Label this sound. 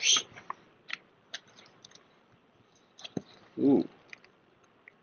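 book handling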